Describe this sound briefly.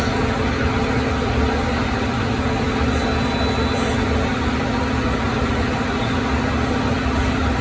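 A steady low hum over an even hiss of background noise.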